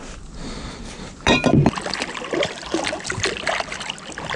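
Water splashing and trickling around an inflatable kayak as it is paddled, with a sharp knock about one and a half seconds in.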